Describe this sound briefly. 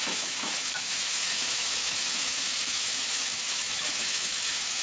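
Spaghetti and sliced Japanese leeks sizzling in a frying pan while being stir-fried with chopsticks: a steady frying hiss with irregular light knocks and scrapes as the chopsticks toss the noodles against the pan.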